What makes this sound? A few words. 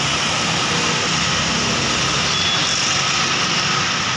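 background noise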